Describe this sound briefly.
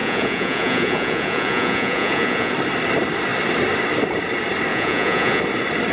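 Open freight wagons of a long coal train running past close by.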